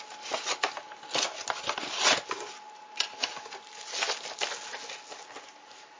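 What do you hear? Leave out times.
Cardboard boxes and plastic packaging being handled.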